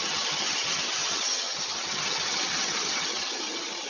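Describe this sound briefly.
Table saw running and cutting wooden hexagon pieces, trimming their edges to an equal size on a hexagon-cutting sled; its high whine dips briefly several times as the blade cuts.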